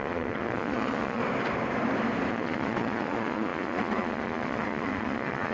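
Traffic on a wet city street: a steady hiss of passing vehicles that swells as one goes by about halfway through, then eases off.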